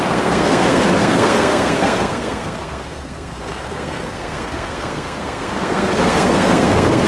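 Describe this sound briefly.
Ocean waves breaking and washing up a beach.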